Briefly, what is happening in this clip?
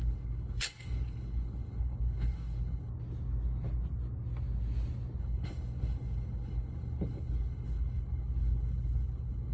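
A .45 ACP 1911 pistol fired slow and deliberate.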